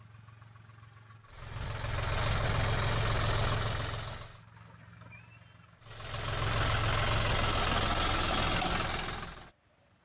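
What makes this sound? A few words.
tractor engine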